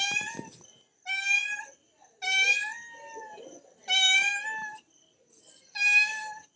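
Orange-and-white cat meowing five times in a row, each meow a drawn-out call of about half a second to a second, with short pauses between them.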